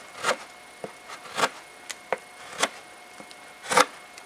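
Belt knife shaving a cedar board, a series of short, separate scrapes at an uneven pace, the loudest about four seconds in.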